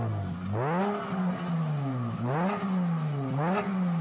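A car engine being revved again and again: the pitch rises quickly with each blip of the throttle and then sinks slowly as the revs fall, about four times.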